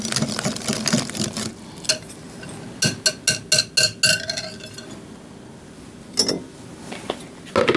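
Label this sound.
whisk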